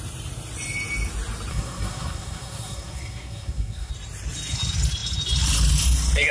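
Low, steady rumble of a car's engine and road noise heard from inside the cabin, swelling into a louder rumble with a hiss about five and a half seconds in. Voices begin near the end.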